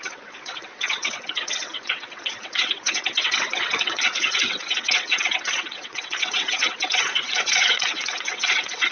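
Mustard and cumin seeds faintly crackling and popping in hot oil in a kadhai: a tempering (tadka). Irregular tiny pops, with one louder pop about seven and a half seconds in.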